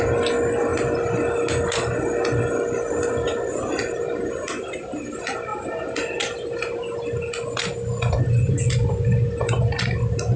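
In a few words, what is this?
clicks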